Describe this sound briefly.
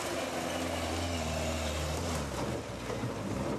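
Mk1 Ford Escort rally car's engine running hard at high revs as it passes, the pitch dropping and climbing again with gear changes, over gravel noise from the tyres.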